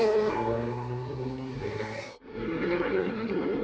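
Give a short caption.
Racing motorcycle engines revving, their pitch climbing and dropping back again and again as they accelerate and shift through gears around the circuit.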